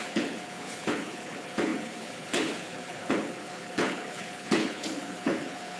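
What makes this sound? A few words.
machinery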